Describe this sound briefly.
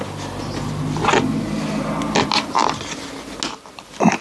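Car interior trim panel being flexed and worked into place by hand: a scattered series of short clicks, knocks and scrapes from the trim.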